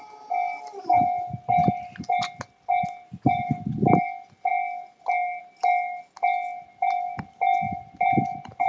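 Japanese level-crossing warning bell ringing in a steady, repeating ding, a little under two strikes a second, each strike fading before the next. A few low rumbles come and go underneath.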